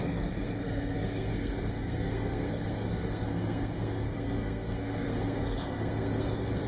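Inside the cabin of a McDonnell Douglas MD-88 airliner taxiing, its two rear-mounted Pratt & Whitney JT8D turbofans running with a steady hum under an even rush of cabin noise.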